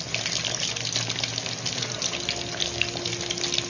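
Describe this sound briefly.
Marinated fish shallow-frying in hot oil: a steady sizzle with dense, fast crackling pops.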